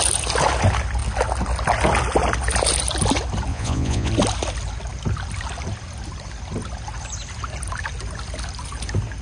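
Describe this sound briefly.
A hooked smallmouth bass splashing at the water's surface beside a kayak as it is fought and landed.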